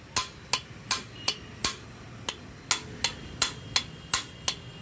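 Hammer tapping the valve stem tops of a Maruti Omni cylinder head: about fourteen sharp metal taps at roughly three a second, with a short pause midway and a brief ring after some of them. The tapping checks that the valve collet locks are seated in their spring retainers.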